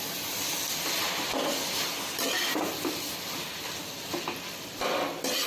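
Noodles and vegetables sizzling in a kadai while being tossed and stirred with a metal spatula, which scrapes and clanks against the pan several times, loudest about two seconds in and near the end.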